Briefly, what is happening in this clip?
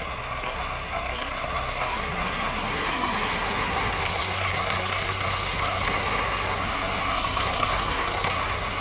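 A Preet farm tractor's diesel engine runs steadily while working with a reversible mouldboard plough.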